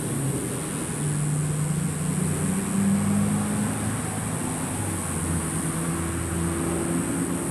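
Low motor hum that slowly shifts in pitch, over a steady high-pitched hiss.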